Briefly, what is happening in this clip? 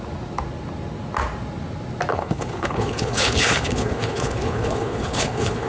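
Hard plastic food-container lid knocking and clicking a few times.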